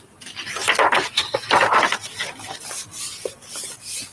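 Pages of a hardcover picture book being turned and the book handled close to the microphone: a papery rustle and rub, loudest for about two seconds starting half a second in, then softer shuffling.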